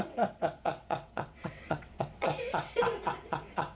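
A person laughing in a long run of quick, breathy snickers, about five a second, with a short break about halfway through.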